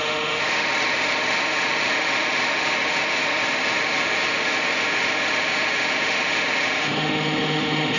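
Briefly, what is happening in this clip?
Power tiller-driven chipper running steadily with a constant machine hum.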